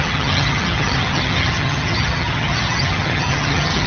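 Steady low rumble with a hiss from the HGMU-30R diesel-electric locomotive hauling the Mehran Express as it approaches from a distance.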